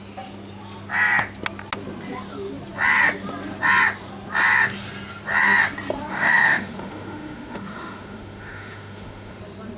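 A crow cawing six times: one caw, then after a pause five more in a row about a second apart.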